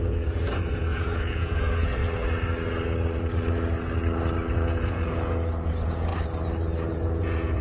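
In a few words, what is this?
RC car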